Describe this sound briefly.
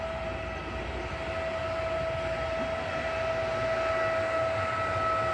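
E464 electric locomotive hauling a Vivalto double-deck train as it approaches, with a steady high electric whine over rail rumble.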